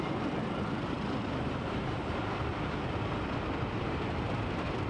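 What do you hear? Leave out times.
GER Class Y14 0-6-0 steam locomotive running under steam tender-first.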